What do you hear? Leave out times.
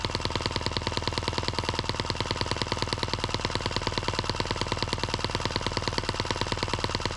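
Miniature single-cylinder M17B model gas engine being hand-started.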